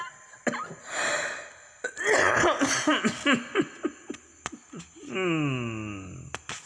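A man laughing: a breathy laugh, then a quick run of laughs, then a long falling vocal tone.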